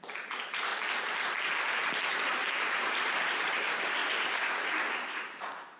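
An audience applauding, clapping that builds quickly and dies away about five and a half seconds in.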